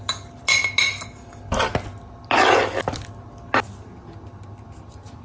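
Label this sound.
frying pan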